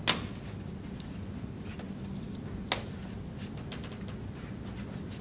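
Two sharp snaps about two and a half seconds apart, with a few faint ticks between: press-stud snap fasteners on a stroller's basket and webbing belt being worked by hand.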